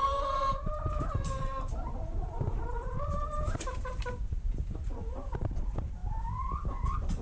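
Domestic chickens clucking, with several drawn-out, wavering calls one after another. Clicks and rubbing from handling close to the microphone run underneath.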